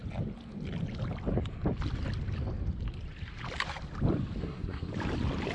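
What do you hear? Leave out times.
Wind buffeting the microphone over a steady low rumble of open water, broken by splashes and small clicks as a small triggerfish is reeled to the kayak and thrashes at the surface.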